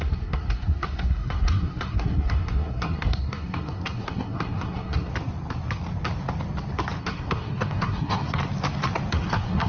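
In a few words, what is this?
horse hooves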